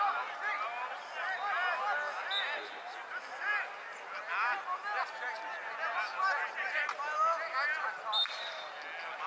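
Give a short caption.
Outdoor youth lacrosse game: voices of players, coaches and spectators calling out across the field during play, with a few short sharp knocks.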